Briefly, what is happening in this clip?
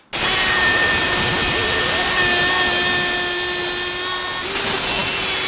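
HI-MAX corded jigsaw cutting plywood.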